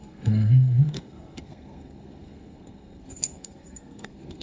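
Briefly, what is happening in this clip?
Small metallic clicks and clinks of a brass pin tumbler lock cylinder being handled: its C-clip being worked off and keys on a ring jingling.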